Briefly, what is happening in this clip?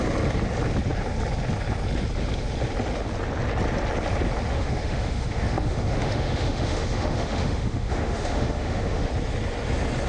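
Wind buffeting the microphone: a steady, loud low rumble that runs without a break.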